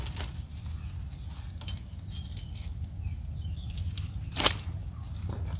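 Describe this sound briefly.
Rustling and scattered clicks as fishing gear is handled and packed up, over a steady low rumble.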